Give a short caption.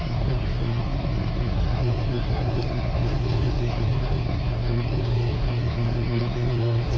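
Electric train running, heard from inside the carriage: a steady low hum with a constant higher tone over even rumble.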